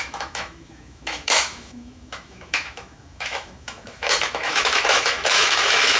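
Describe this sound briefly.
Plastic Bop It Extreme toy being worked by hand: sharp clicks and long stretches of rapid clicking and rattling as its broken spinner is turned, without the toy registering the spin.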